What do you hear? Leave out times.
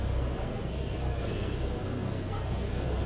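Steady low rumble of a cable car gondola running through its station, heard from inside the cabin.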